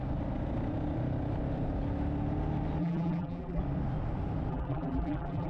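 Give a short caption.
Motorcycle engine running while riding.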